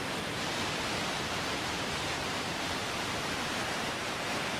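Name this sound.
waterfall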